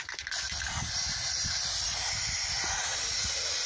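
Aerosol can of Fluid Film rust-prevention undercoating spraying with a steady hiss, after a few sharp clicks in the first half second.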